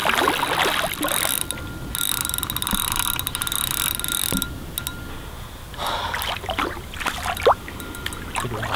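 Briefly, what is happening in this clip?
Spinning fishing reel working under the pull of a hooked wels catfish, a fast run of ticking with a faint whine under it. It comes in spells with short gaps.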